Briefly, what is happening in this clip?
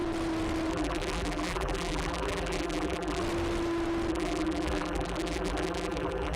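On-board sound of a Kawasaki ZX-10R motorcycle-engined sports racer at racing speed: a steady high-revving engine note over heavy wind noise, the pitch climbing slowly along the straights.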